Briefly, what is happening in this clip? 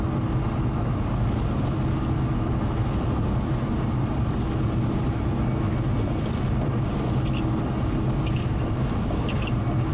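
Steady engine and road noise heard from inside a car driving on a highway.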